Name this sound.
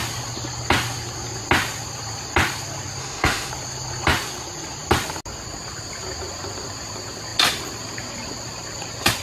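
digging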